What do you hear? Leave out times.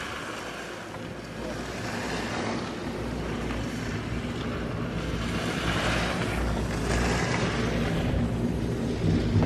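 CTEC fixed-grip quad chairlift running, heard from the chair: wind on the microphone over a steady low rumble of the haul rope and tower sheaves.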